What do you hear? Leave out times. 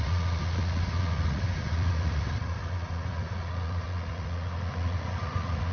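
Shantui crawler bulldozer's diesel engine running steadily as it works.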